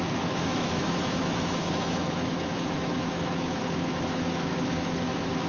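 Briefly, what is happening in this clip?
Yanmar 850 combine harvester's diesel engine and threshing machinery running steadily under load while cutting rice, heard loud and close from the driver's seat.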